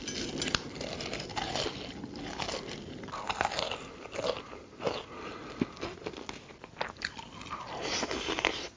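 Close-miked eating: irregular crisp crunching bites and chewing.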